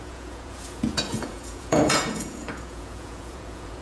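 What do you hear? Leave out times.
A metal speed square clattering against the tile hearth as it is picked up and set in place: a few light taps.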